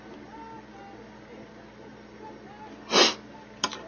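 One short, sharp burst of breath from the tier about three seconds in, loud against the quiet room, followed about half a second later by two quick clicks.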